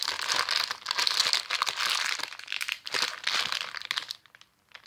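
Plastic packaging bag of an iBloom squishy crinkling as it is handled, a dense crackle of fine ticks that comes in two stretches and stops about four seconds in.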